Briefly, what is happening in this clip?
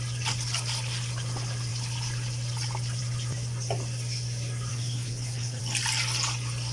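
Used engine coolant being poured from a plastic basin through a metal funnel into a jug, trickling and splashing.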